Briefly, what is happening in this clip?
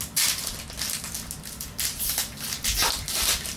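A foil trading-card pack wrapper being torn open and crinkled by hand.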